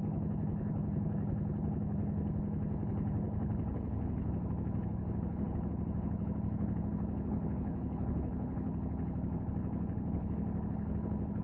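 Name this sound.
boat engine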